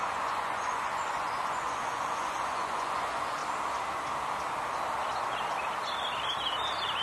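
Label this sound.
outdoor ambience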